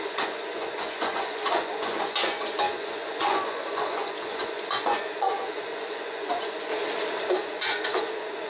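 Dishes and cutlery being handled in a kitchen: a dozen or so irregular sharp clinks and knocks, over a steady background hum.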